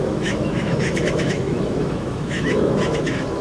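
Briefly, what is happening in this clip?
Eurasian magpies chattering: repeated bursts of harsh calls.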